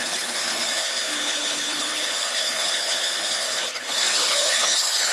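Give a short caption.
Corded electric drill drilling out a fan rivet with a bit a little smaller than the rivet.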